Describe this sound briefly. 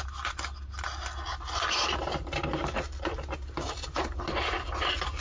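Map paper being torn by hand, slowly and in short crackly bursts of ripping, with rustling of the paper and the plastic transparency beneath it.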